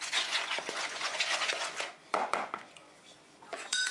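Wooden spoon stirring and scraping a thick cream cheese filling in a mixing bowl, with a run of wet scraping strokes for about two seconds and another shortly after. Near the end there is a short ringing clink.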